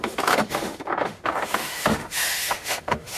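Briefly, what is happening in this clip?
A thin, light plastic dash cap being pushed and slid by hand down over a cracked truck dashboard: a run of short knocks and plastic rubbing on plastic.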